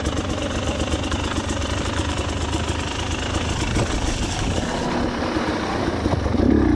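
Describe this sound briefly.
A KTM 300 TPI two-stroke enduro dirt bike engine running under way on a muddy trail.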